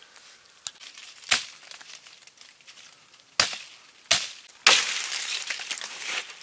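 Dry fallen leaves crackling and rustling as they are handled and trodden: a few short, sharp crunches, then, about four and a half seconds in, the loudest crunch running into a rustle of leaves swept aside for about two seconds.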